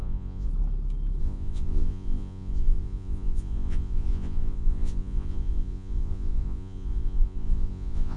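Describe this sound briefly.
Car driving slowly on a gravel road, heard from inside the cabin: a steady low rumble of engine and tyres.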